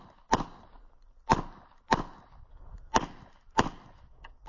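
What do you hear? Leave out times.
Semi-automatic pistol firing a rapid course of fire.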